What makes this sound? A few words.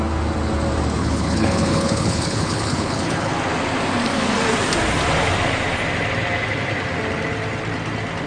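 vehicle engine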